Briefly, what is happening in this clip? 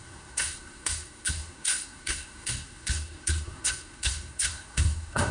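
Wooden pestle pounding cream-filled wafer biscuits in a marble mortar.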